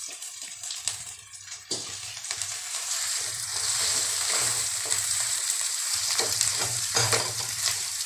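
Mashed boiled potato frying in hot ghee in a nonstick kadhai, sizzling steadily while a spatula stirs it and now and then scrapes and taps the pan. The sizzle grows louder about halfway through.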